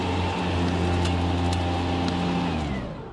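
Battery-powered Ego Z6 zero-turn mower's electric blade motors running with a steady hum and whoosh. About two and a half seconds in they are switched off and spin down, the pitch falling as they fade.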